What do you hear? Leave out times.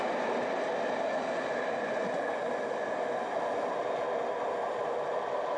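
British Rail Class 307 electric multiple unit passing: a steady rumble of wheels on the track with a faint humming tone, growing louder as it nears.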